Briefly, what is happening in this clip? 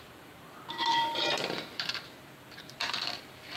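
A microwave-shrunken foil crisp packet being handled.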